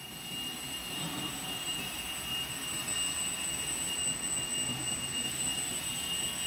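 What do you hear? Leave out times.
Metal lathe boring out the inside of a large steel ring.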